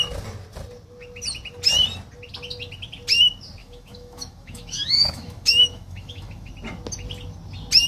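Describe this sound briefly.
Young goldfinch × canary mule fledgling calling.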